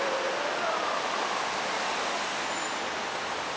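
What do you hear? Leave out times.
Steady rushing noise of city street traffic.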